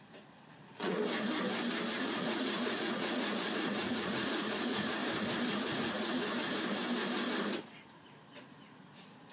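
The air-cooled flat-four of a 1964 VW Beetle being cranked over by its starter, without firing. It runs evenly for about seven seconds, starting about half a second in and cutting off suddenly. The engine has sat unused for more than ten years.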